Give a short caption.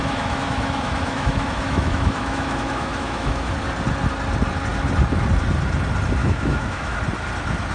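Paccar 510 bhp Euro 6 diesel engine of a DAF XF tractor unit idling steadily.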